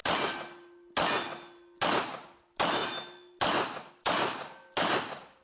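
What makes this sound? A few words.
pistol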